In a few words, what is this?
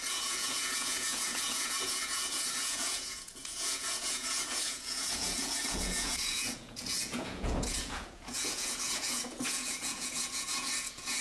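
brush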